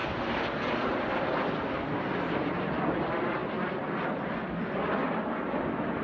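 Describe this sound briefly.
Display aircraft engines running overhead: a loud, steady rushing drone without a break.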